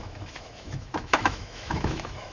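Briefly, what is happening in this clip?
Workbench handling sounds: scattered light knocks of a metal hub and wooden blocks being moved on the bench, with rubbing as a rag is wiped around the empty wheel-bearing bore. The knocks come in clusters.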